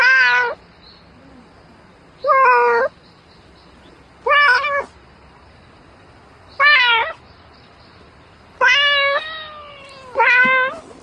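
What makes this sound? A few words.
cat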